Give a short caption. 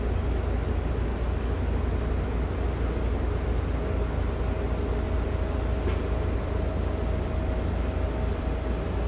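Heavy shipyard machinery running.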